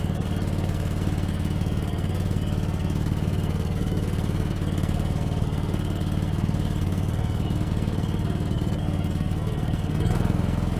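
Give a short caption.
John Deere 214 garden tractor's single-cylinder engine running steadily.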